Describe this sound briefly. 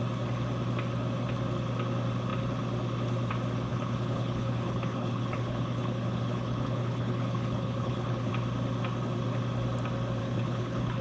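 Electric potter's wheel running at a steady speed: a constant low motor hum, with a few faint ticks.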